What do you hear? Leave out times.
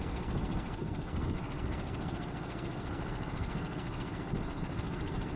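A boat's engine running steadily, an unbroken low rumble.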